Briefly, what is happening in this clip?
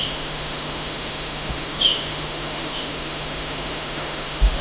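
Tropical forest ambience: a steady high insect drone with scattered short bird chirps.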